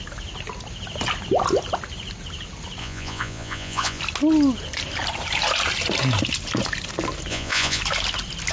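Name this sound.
water splash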